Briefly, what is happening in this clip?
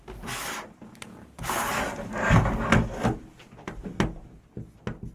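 Rubbing and scraping of a small whiteboard handled on a wooden desk and written on with a marker.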